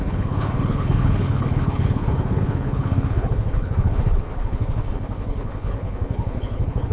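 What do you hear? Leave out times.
Motorcycle engine idling steadily.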